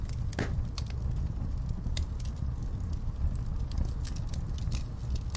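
Wood fire burning logs: a steady low rumble with scattered sharp crackles, and one louder pop a little under half a second in.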